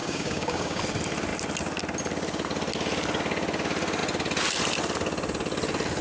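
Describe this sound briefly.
Small boat engine running steadily with a fast, even chugging.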